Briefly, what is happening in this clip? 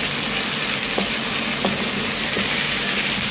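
Chicken breasts sizzling steadily as they fry in a pan with chopped onion and peppers.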